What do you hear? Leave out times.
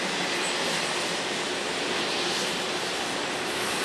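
Mixed freight train of boxcars, tank cars and autoracks rolling past close by: a steady rumble and clatter of car wheels on the rails.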